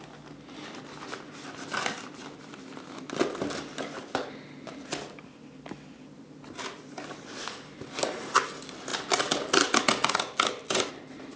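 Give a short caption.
Hands opening a cardboard burger box along its perforated strip and crinkling the plastic film bag around the microwave burger.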